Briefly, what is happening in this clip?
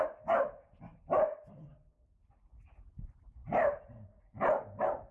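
Beagles barking while playing together: a few small yaps.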